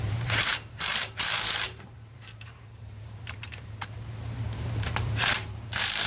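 Cordless electric impact tool driving a new spark plug into the cylinder head through a long extension socket. The motor whirs and the hammer rattles in short bursts as the plug seats: three bursts about half a second in, then two more near the end.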